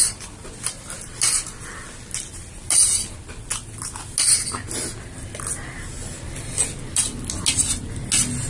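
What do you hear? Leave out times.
Small metal spoons clinking and scraping against ceramic plates as two people scoop food, a quick, irregular run of sharp clicks.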